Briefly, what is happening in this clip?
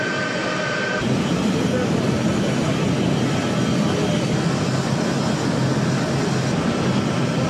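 Jet airliner's engines running steadily: a loud rushing noise.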